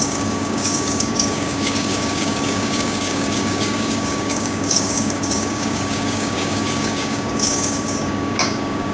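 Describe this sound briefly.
Wire whisk stirring canelé batter in a stainless steel bowl, its wires rubbing and scraping against the metal in steady strokes with brighter scratchy spurts.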